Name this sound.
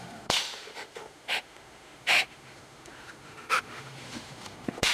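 dog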